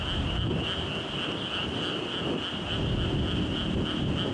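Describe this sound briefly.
Strong, gusty wind rumbling on the microphone, swelling and easing, with a steady, high-pitched pulsing trill running under it.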